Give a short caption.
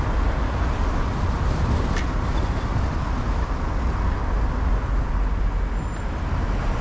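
Steady road and engine noise of a car being driven, heard from inside the cabin, with a strong low rumble.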